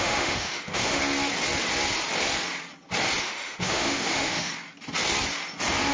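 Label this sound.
demolition hammer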